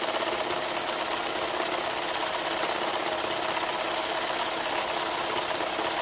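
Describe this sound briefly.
Brother ZLB911 zigzag sewing machine running steadily at speed, sewing a wide zigzag stitch while the fabric is guided by hand for free-hand embroidery.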